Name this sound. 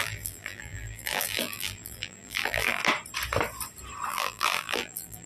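plastic pouch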